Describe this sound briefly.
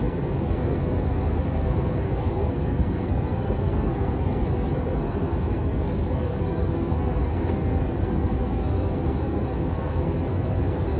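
Steady cabin noise inside an Airbus A319-100 in flight on approach: the low rumble of its CFM56 jet engines and the rush of airflow over the fuselage, with a faint high whine held on one note.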